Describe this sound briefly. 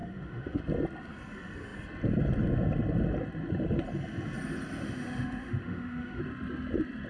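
Scuba diver breathing through a regulator underwater. Short hissing inhalations alternate with low rumbling bursts of exhaled bubbles, about four breaths in all.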